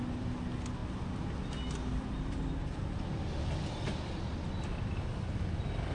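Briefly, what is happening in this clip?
Street traffic: a steady low rumble of motor vehicle engines, with no single event standing out.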